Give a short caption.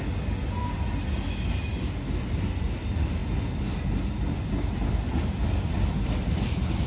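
Union Pacific manifest freight cars rolling past at track side with a steady heavy rumble and wheel clatter, and brief high wheel squeals now and then.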